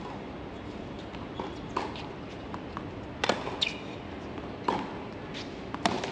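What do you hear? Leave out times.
Tennis warm-up rally on a hard court.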